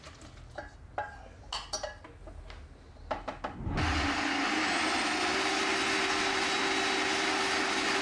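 A few clinks and knocks, then about three seconds in an electric blender's motor spins up. It runs at a steady, loud whir with a constant hum, blitzing hot tomato and red pepper soup to a purée.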